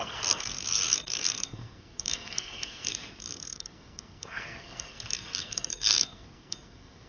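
Spinning reel cranked in fits and starts to bring in a hooked fish, its gears whirring and clicking in several bursts, loudest about half a second in and again around five and a half seconds in.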